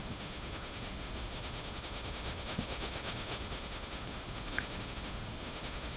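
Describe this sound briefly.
Graphite pencil shading on drawing paper.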